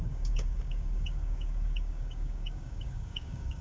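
Steady low rumble of a car's engine and tyres on a wet road, heard from inside the cabin, with the car's indicator ticking regularly about three times a second from about half a second in.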